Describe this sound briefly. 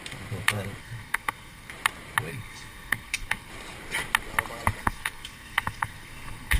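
Climbing gear being handled.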